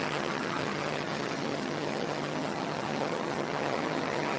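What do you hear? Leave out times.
A shallow river rushing steadily over rocks and riffles.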